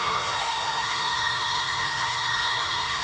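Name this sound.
milling machine spindle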